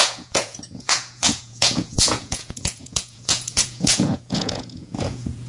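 A quick, irregular run of sharp clicks and taps, about a dozen in four seconds and then fewer and fainter, over a low steady hum.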